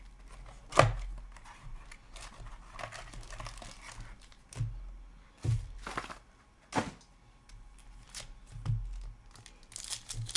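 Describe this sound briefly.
Hockey card packaging being torn open and crinkled as hands handle the cards and cardboard box.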